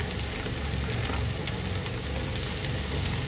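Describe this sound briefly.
Chopped onions sizzling in oil in a non-stick frying pan and being stirred with a spatula. The sizzle starts softly.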